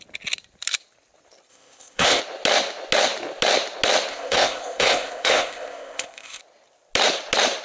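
Handgun fired in a rapid string of shots, about two a second, at close range to the microphone, with a brief pause about six and a half seconds in before the shooting resumes.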